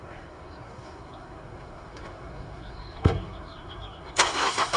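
A Honda CR-V's door slamming shut once, about three seconds in, with small birds chirping. Near the end, a louder run of sharp, rapid strokes begins.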